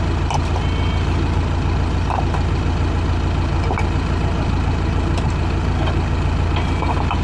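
JCB backhoe loader's diesel engine idling steadily, a low even rumble, with a few short sharp knocks scattered through it.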